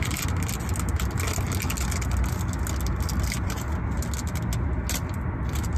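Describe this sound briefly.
Small items being handled and rummaged through inside a parked car: frequent small clicks and rattles over a steady low hum in the cabin.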